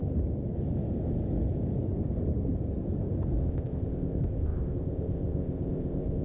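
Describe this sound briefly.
Boat's outboard motor running steadily at low speed, holding the boat against the river current.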